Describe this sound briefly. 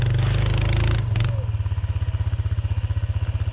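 2007 Yamaha Kodiak ATV engine running steadily under load as the quad pushes deep snow with its Warn plow blade.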